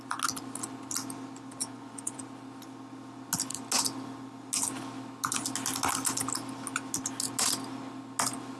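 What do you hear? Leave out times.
Computer keyboard typing.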